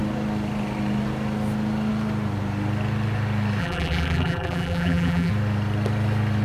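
Steady low machine hum, its pitch shifting slightly about two and a half seconds in.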